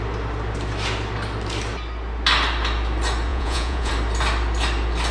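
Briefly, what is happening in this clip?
Steel hardware and the shop press's steel brackets clinking and knocking against its H-frame as they are fitted by hand.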